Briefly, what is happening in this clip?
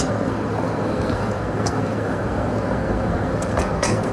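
People eating with their hands from steel plates: soft squishing of rice and chewing, with a few light clicks.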